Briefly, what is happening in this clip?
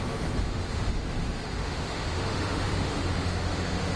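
Steady road noise of a moving vehicle heard from inside it: a low rumble of engine and tyres with a hiss over it.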